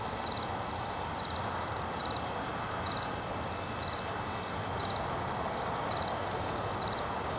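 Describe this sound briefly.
Crickets chirping at night.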